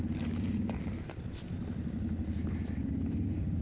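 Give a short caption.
Motorcycle engine running steadily at low speed, a low hum that grows slightly louder over the stretch, with a few short knocks and rubbing sounds scattered through it.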